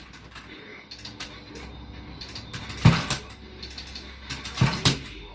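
Arcade stick with a Crown 303 joystick, its lever and buttons clicking and clacking in quick play, mixed with a fighting game's hit sounds and shouts from the TV. The loudest hits come a little past halfway and again near the end.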